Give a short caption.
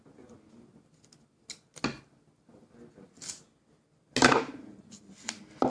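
Orange duct tape being cut with scissors and pulled and handled.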